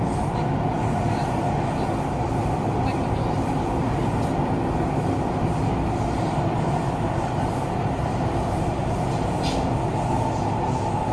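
Kawasaki Heavy Industries C151 metro train running through an underground tunnel, heard inside the carriage: a steady, loud rumble of wheels on rails and running gear.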